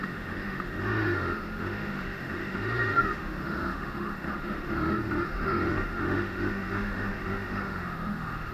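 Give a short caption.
Honda CRF dirt bike's four-stroke single-cylinder engine running and revving up and down while being ridden.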